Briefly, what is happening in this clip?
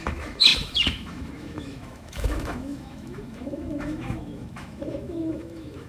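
A flock of budgerigars chirping and chattering in short high bursts.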